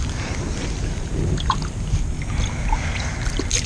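Shallow pond water sloshing as a small object is dipped and swished by hand at the bank, with a brighter splash near the end, over a steady low rumble.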